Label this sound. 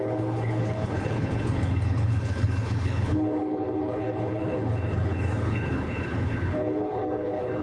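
train horn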